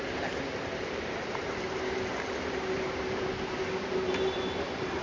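Steady background rumble with a faint constant hum, and a single short tick about four seconds in.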